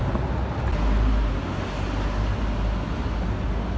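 Low, steady rumble of street traffic, swelling a little about a second in.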